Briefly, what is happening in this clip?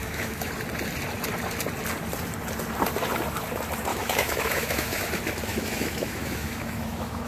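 Shallow creek water running, with dogs splashing through it.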